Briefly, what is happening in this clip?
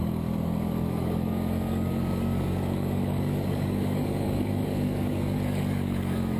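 Go-kart motor running hard through a lap.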